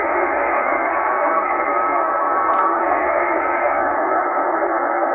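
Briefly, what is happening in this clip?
Shortwave radio static hissing from a Tecsun H-501X receiver's speaker in upper sideband, a weak marine data signal buried in the noise.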